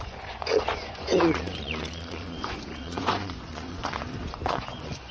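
Footsteps on a sandy, gravelly dirt path: soft, irregular steps at a walking pace.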